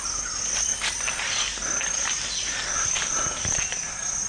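Steady high-pitched drone of insects, with a scattering of light clicks and rustles.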